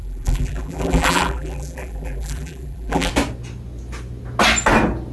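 Glass food-storage container being put away in a refrigerator: a few light knocks and bumps, then the loudest clunk near the end as the door is shut.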